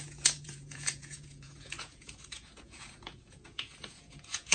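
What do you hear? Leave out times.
Paper dollar bills rustling and crinkling as cash is handled and slid into a budget wallet's zipper pocket.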